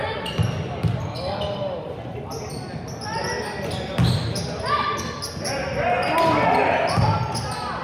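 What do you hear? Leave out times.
A basketball bouncing and dribbling on a hardwood gym floor, with players' and spectators' voices echoing through the large hall.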